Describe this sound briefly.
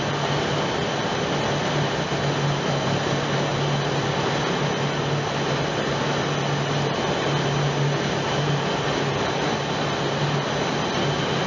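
Three-layer blown film extrusion line running: an even rushing machine noise with a steady low hum and a few thin, steady high whines over it.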